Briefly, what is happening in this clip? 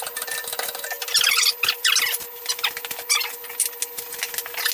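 Hydraulic toe jack and wooden blocking being worked under a heavy machine base: scattered clicks and knocks with short squeaks.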